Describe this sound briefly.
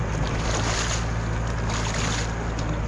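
A small engine hums steadily, with brief rushes of water splashing over it a few times.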